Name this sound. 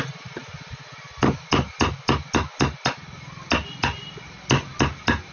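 hammer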